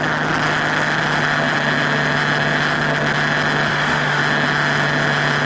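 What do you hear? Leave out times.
Motorcycle engine running at a steady cruising speed, a constant drone that holds one pitch, with a steady hiss of wind and road noise.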